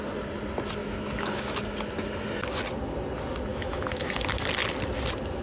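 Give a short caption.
Baking paper crinkling and rustling as hands peel it back from a cheesecake in its box, with many small crackles.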